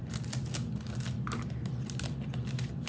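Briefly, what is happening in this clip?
Crinkling and rustling from handling things off the table.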